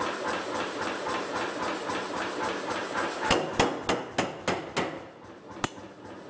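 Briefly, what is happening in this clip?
Air power hammer forging hot steel in a tong-making jig die.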